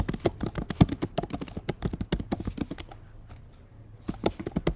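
Typing on a computer keyboard: quick runs of keystrokes, a pause of about a second a little past halfway, then a few more keystrokes.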